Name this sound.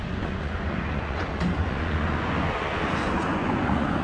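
vehicle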